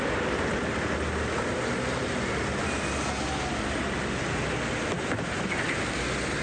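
Steady street-traffic noise: car engines running in slow city traffic.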